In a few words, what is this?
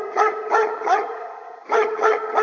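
dog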